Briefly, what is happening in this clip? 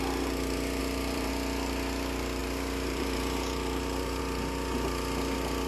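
Pressure washer running steadily, a constant motor drone with the hiss of the high-pressure spray on top.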